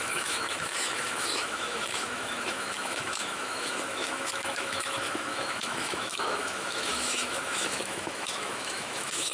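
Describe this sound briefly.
Close-up eating sounds of rice and dried eel being eaten by hand: many small wet lip smacks and chewing clicks.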